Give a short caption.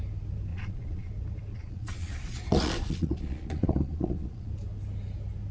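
Small workbench handling sounds while gluing a brass pen tube: faint scratching.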